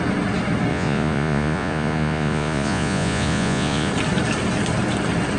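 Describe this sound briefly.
Homemade potato fries deep-frying in hot oil in an iron wok, sizzling steadily just after a fresh raw batch has gone in.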